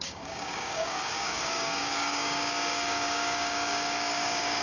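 Petrol-fired Cessna aircraft combustion heater switched on and lighting off: a click, then a rushing noise that builds over about a second into a steady loud running sound of the burner and its blowers, with a steady hum and a higher steady tone in it.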